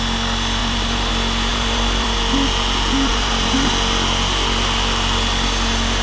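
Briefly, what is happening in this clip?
Mikado Logo 700 electric RC helicopter on the ground with its motor and rotor running at a steady whine.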